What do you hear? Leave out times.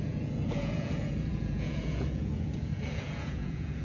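A vehicle engine idling steadily, a low even rumble.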